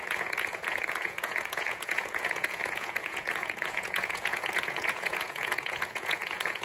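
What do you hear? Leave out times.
Theatre audience applauding, dense steady clapping from many hands.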